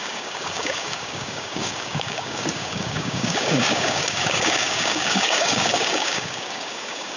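Hooked coho salmon splashing and thrashing at the surface beside a raft as it is netted, over the steady run of river water. The splashing starts about three seconds in and lasts about three seconds.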